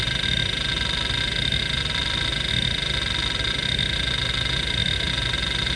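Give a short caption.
Seagate ST3491A 427 MB IDE hard drive under a continuous seek test: its head actuator chatters in a rapid, unbroken stream of seeks sweeping back and forth across the platters, over a steady high whine from the spinning drive.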